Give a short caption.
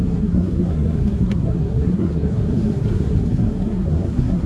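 Steady vehicle drive noise, engine and road drone, while driving on a snowy highway.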